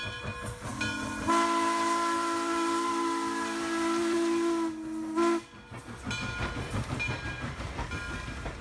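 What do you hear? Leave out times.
Frisco 1630, a 2-10-0 steam locomotive, sounding its chime whistle in a series of blasts with breaks between them.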